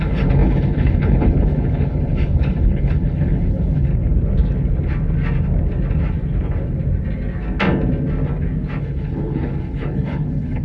Troon, Camborne, Cornwall, UK - A Fence In The Wind
This recording uses two contact microphones to pick up the vibrations made by the wind passing over a metal wire fence. The weather wasn't overly windy, but enough to have an effect on the object. I used two Jrf contact microphones a Sound Devices Mixpre-D and a Tascam DR-100 to make my recording.
10 February 2016